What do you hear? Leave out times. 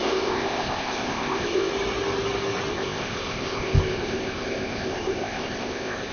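Handheld hair dryer blowing on a Rottweiler's coat: a steady rush of air with a faint hum.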